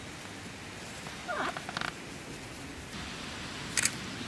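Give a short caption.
Sheep grazing.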